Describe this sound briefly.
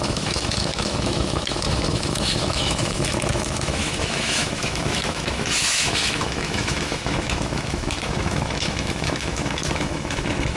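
Fire crackling.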